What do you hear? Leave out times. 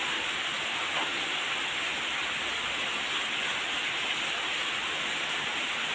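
Steady rain falling, an even unbroken rushing noise.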